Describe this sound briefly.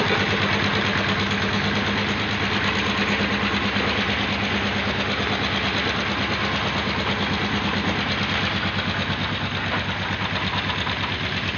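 An engine running steadily at idle with a low, even hum, slowly growing fainter, over the hiss of falling rain.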